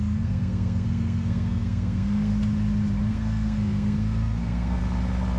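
Off-road competition rock buggy engine running at low revs as the buggy crawls up onto a log, a steady tone that rises slightly in pitch about one and a half seconds in.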